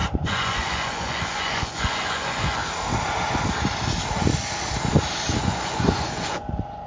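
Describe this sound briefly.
Compressed air hissing from a hand-held air blow gun, blasting dust off a car's front hub and strut, with low knocks of handling beneath.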